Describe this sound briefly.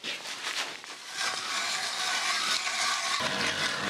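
Hand ice auger boring through lake ice.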